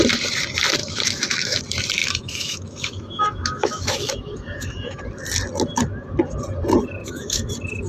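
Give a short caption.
Newspaper gift wrapping being torn and crumpled by hand.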